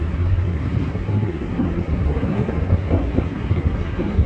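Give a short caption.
A train rolling past.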